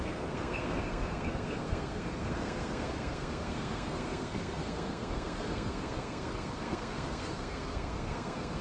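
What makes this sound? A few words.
ocean waves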